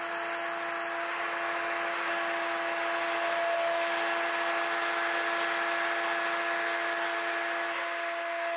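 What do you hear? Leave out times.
CNC router spindle whining steadily as a small end mill cuts brass plate. Under it is the hiss of a compressed-air minimal-lubrication mist nozzle.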